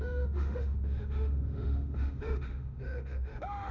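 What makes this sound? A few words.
gasping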